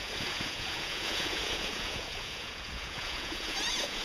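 Steady wind noise on the microphone with waves slapping and rushing around a small sailboat under way on choppy water.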